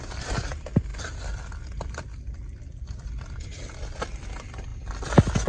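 Footsteps crunching on gravel: a few steps near the start, a lull, then a quick run of steps near the end.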